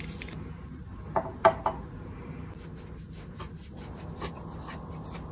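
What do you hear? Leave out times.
Metal spoon stirring and scraping crushed Oreo crumbs in a ceramic bowl.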